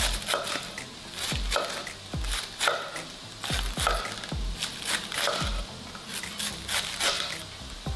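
Knife shredding a head of fresh white cabbage on a wooden cutting board: repeated crisp slicing strokes, each ending in a knock of the blade on the board, the sharpest about once a second with softer cuts between.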